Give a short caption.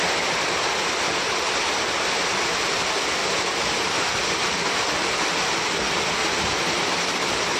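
Steady rushing of a waterfall, an even roar of falling water with no change.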